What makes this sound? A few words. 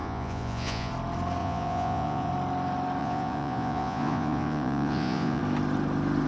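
boat engine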